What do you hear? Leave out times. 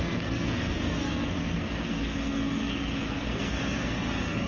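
Fiori D90 SW water truck's diesel engine running steadily as the truck drives, with the hiss of water spraying from its spray bar and cannon.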